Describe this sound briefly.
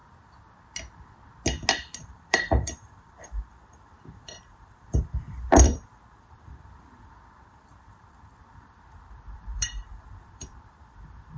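Light clinks and taps of metal tweezers and translucent beads against ribbed glass dishes as the beads are picked out and dropped in one by one.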